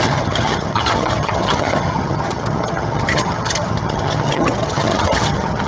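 Plastic food packaging rustling and crinkling as groceries are handled and set into a cardboard box, with irregular taps and clicks. The sharpest knock comes about four and a half seconds in.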